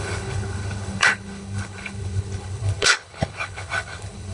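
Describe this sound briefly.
Large kitchen knife chopping through a raw whole chicken onto a wooden cutting board.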